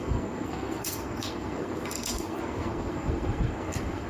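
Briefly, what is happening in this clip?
Close-up eating sounds: wet chewing and lip smacks as a man eats chicken curry, roti and raw onion with his fingers, with scattered sharp clicks over a steady low hum.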